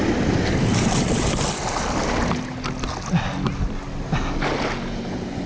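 Lake water splashing and churning around a snowmobile sitting low in the water, with wind buffeting the microphone; from about halfway a faint steady engine hum and a few sharp splashes come in.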